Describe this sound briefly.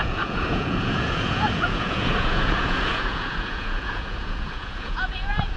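Sea surf breaking and washing up the beach around the legs of people wading, with wind on the microphone.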